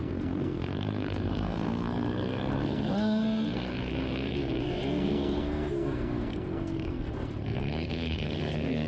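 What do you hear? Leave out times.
Dirt bike engine running under way, its pitch rising and falling as the throttle opens and closes, with other dirt bikes running ahead.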